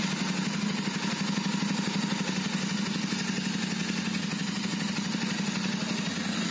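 Royal Enfield Interceptor 650's 648cc parallel-twin engine idling steadily through its stock chrome silencer, an even low beat that holds without revving.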